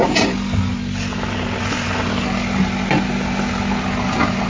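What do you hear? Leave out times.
Hot oil sizzling as rice-flour murukku deep-fry in a pan, with a few sharp clinks of a metal slotted spoon against the pan and steel plate.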